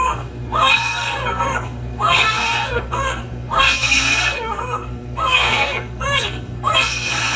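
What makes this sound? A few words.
baby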